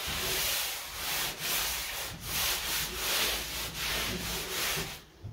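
A cloth wiping and rubbing along a plastic window frame and sill, a hissy scrubbing in uneven back-and-forth strokes that stops near the end.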